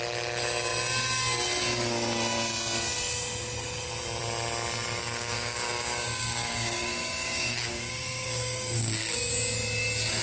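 JR Forza 450 radio-controlled helicopter in flight: a steady high whine from its electric motor and rotor blades. The pitch dips and recovers about one and a half seconds in, and again about eight and a half seconds in with a brief loud swell.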